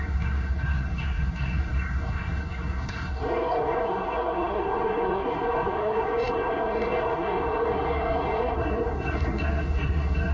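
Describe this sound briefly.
Air horn of Canadian Pacific GP20C-ECO locomotive 2246 sounding long blasts as the train approaches and passes.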